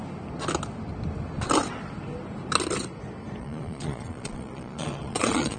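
Bricklayer's steel trowel scraping mortar on the wall, a few short scrapes about a second apart, then two more close together near the end, over a steady low traffic hum.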